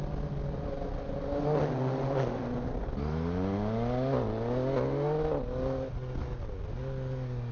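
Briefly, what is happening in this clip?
Yamaha Tracer 900 GT's 847 cc inline-three engine under repeated acceleration, its note rising with each pull and dropping back at each gear change or roll-off.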